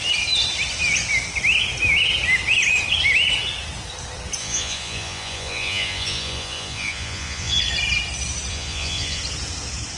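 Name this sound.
bird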